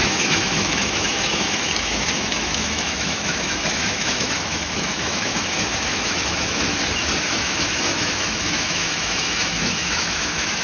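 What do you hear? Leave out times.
Several battery-powered Plarail Advance toy shinkansen trains running on plastic track: small motors whirring and wheels rattling over the rail joints, heard as a steady, dense clatter.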